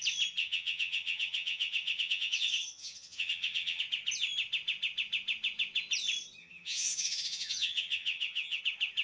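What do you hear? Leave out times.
Kapas tembak bulbul singing.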